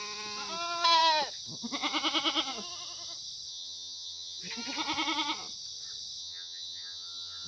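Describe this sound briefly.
Korean black goats bleating over and over.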